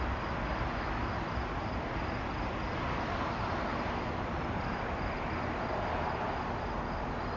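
Jet airliner on final approach, still some way off: a steady, even engine noise that holds level, with no sudden events.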